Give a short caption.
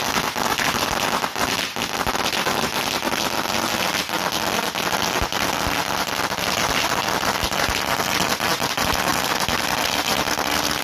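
A 2,000-round firecracker string going off on the ground as a long, unbroken crackle of rapid pops.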